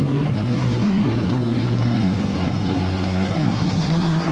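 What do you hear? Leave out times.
Stock-car engines racing on a dirt track, several running together. Their pitch rises and falls as the cars accelerate and lift off.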